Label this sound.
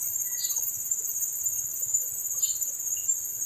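insects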